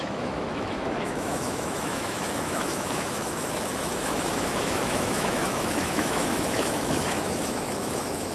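Steady wash of ocean surf breaking and running up a shallow beach.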